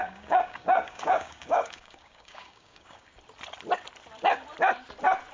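A dog barking in two runs of quick barks, five and then four, with a short pause between.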